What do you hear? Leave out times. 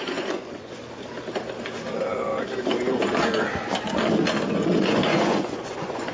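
Torque wrench on a car's subframe bolts.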